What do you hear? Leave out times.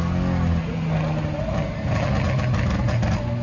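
A tuned Honda four-cylinder with its catalytic converter removed and a new air intake fitted, revving up and down.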